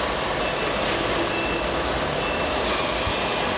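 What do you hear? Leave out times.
Model steam locomotive running along its track, pulling a loaded flat wagon: a steady rolling of wheels on rails, with short, faint high-pitched tones now and then.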